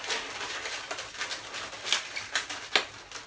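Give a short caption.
Latex modelling balloons rubbing against each other as a long black balloon is twisted and tied onto a balloon sculpture.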